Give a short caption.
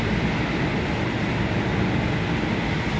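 Steady road and engine noise heard from inside a moving car.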